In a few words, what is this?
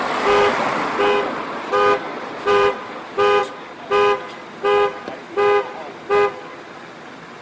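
vehicle horn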